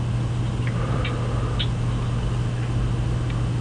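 A few faint small clicks, about a second in and again a little later, as an SD card is pushed into a Nikon D90's card slot, over a steady low electrical hum.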